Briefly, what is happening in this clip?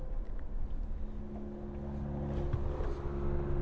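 Boat motor running steadily.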